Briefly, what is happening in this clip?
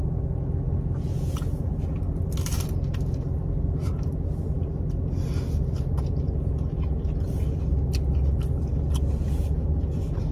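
Close-up chewing of a thin, crispy St. Louis-style pizza square.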